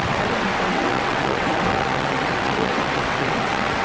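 Steady rushing noise of a running electric fan, with a faint steady tone above it.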